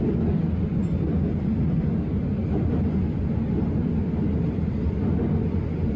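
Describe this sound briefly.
Interior running noise of a Nagoya Municipal Subway Meijo Line train in a tunnel: a steady rumble of wheels on rail heard inside the car.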